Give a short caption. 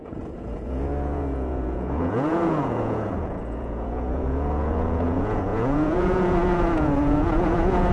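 Rotax Junior Max kart's 125 cc single-cylinder two-stroke engine, loud and close, revving up and down as the kart pulls away.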